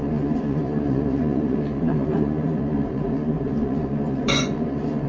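A metal spoon clinking and scraping on a dinner plate during a meal, with one sharp clink that rings briefly about two-thirds of the way through.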